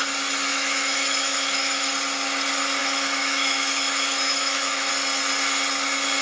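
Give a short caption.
Steel knife blade ground against a large spinning grinding wheel.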